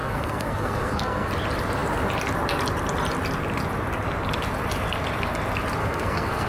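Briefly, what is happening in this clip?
Two cats eating chunks of wet cat food from a plastic tub, with small scattered wet chewing and lapping clicks over a steady low background noise.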